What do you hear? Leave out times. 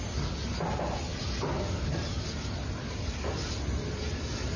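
Steam iron hissing steadily, surging in repeated bursts of steam as it is worked over tent fabric, with a few sharp taps.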